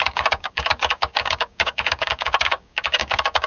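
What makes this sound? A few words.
keyboard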